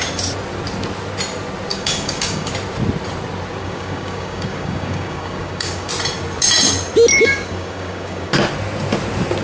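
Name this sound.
cordless drill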